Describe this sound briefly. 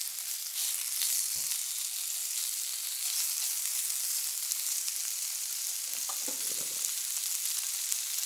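Guanciale frying in a pan.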